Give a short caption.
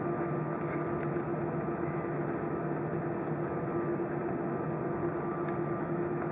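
Airbus A320 jet engines at taxi power heard inside the passenger cabin: a steady hum with several constant tones over an even rush of air.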